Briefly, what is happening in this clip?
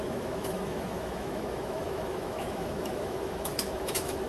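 Steady machinery drone of a ship's engine room.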